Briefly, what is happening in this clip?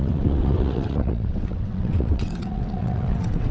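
Wind buffeting the microphone aboard a moving boat, over the low drone of its engine and the sea, with a few sharp knocks scattered through it.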